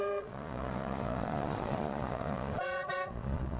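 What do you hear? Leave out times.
Heavy trucks driving past with steady engine and tyre noise, broken by truck horn blasts.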